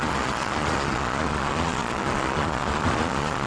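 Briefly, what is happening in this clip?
Wind buffeting the microphone: a steady, loud rumble with a constant hiss over it.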